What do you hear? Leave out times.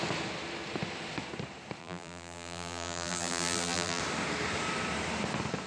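Distant aerial fireworks display: a run of bangs and pops from shells bursting in the sky, over a steady rushing background noise.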